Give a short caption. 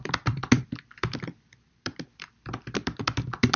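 Fast typing on a computer keyboard.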